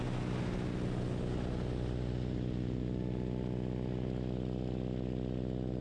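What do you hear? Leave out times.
Boeing Stearman biplane's radial engine and propeller running steadily at power, with wind rushing past the wing-mounted microphone.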